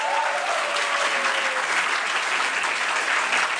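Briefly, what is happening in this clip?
An auditorium audience applauding steadily, many hands clapping at once.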